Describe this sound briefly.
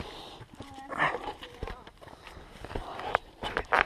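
Footsteps on a rocky hiking trail: an irregular run of scuffs and sharp knocks on stone and dirt.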